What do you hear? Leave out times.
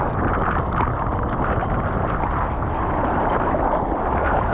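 Sea water splashing and rushing around a surfboard, with wind on the microphone.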